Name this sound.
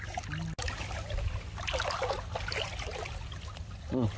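water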